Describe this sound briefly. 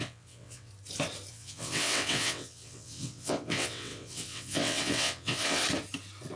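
Potatoes being mashed with a metal wire-grid potato masher in a plastic bowl: irregular soft knocks and scrapes as the masher is pushed down again and again.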